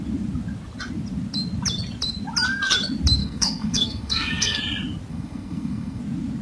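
A songbird sings one faint phrase of about ten quick chirping notes, each dropping in pitch, starting about a second in and ending in a buzzier note about five seconds in.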